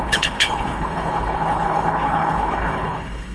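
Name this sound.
fork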